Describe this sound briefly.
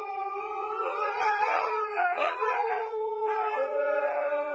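Husky howling on cue: long, wavering howls that rise and fall in pitch and run on with hardly a break.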